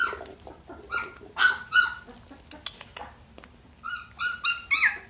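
Young puppies yipping with short, high-pitched squeaky barks while they play-fight. There are scattered yips early on and a quick run of them near the end.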